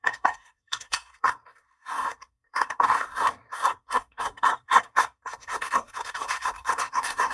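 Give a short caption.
Hand scraper scraping caked grime off a BMW E30's aluminium exhaust heat shield: runs of rapid, scratchy strokes of metal on metal, broken by short pauses.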